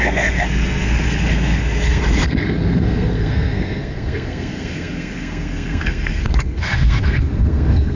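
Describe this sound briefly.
A small fishing boat's engine runs with a low, steady rumble.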